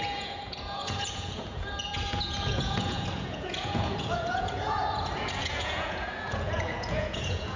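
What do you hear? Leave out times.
Basketball game in a gymnasium: a ball bouncing on the wooden court, with players and bench shouting and calling out over the play.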